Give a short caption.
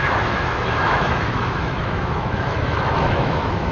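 Airliner's engines running with a high whine that slowly falls in pitch over the roar, the sound gradually fading.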